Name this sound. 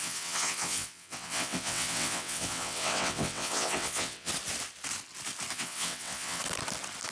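bubble wrap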